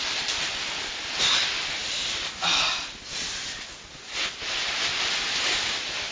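Soft scuffing and rustling of a body being dragged by the legs across carpet, with two short louder bursts about one and two and a half seconds in.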